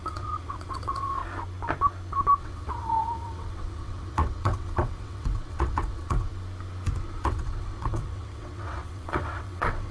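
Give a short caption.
Scattered computer mouse clicks and keyboard keystrokes at irregular intervals, over a steady low hum.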